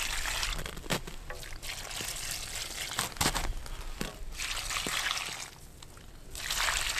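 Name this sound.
pouring water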